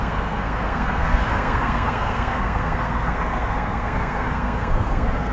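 A car driving on a city street: steady road and tyre noise over a low engine rumble, the hiss swelling slightly about one and a half seconds in, with a couple of light knocks about four and a half seconds in.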